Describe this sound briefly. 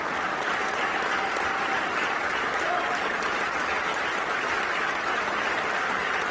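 Audience applauding: dense, steady clapping throughout.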